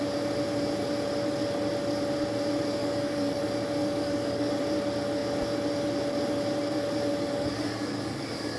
La Friche - Exterieur / Tentative - Ventilateur stradis Friche Orgeval, 51100 Reims, France
Le ventilateur Stradis